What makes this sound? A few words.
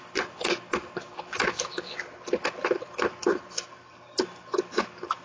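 screwdriver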